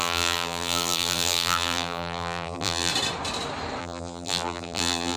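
A steady rushing noise throughout, with a few short taps and rustles near the middle and end as bell peppers are torn open and seeded by hand.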